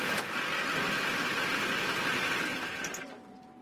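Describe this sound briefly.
LLY Duramax diesel truck running, heard from under the truck, a loud even noise that carries on while the driveshaft slows and stops.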